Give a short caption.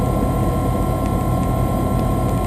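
Steady low drone with a constant high-pitched whine inside a standing railway carriage, the hum of the train's onboard equipment, with a few faint ticks.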